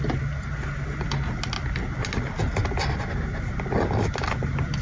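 A coin scratching the coating off a scratch-off lottery ticket: faint, short scrapes and clicks, with a longer run of scraping about four seconds in.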